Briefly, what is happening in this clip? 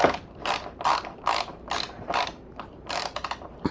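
Ratcheting hand screwdriver driving a Phillips screw into a particleboard panel.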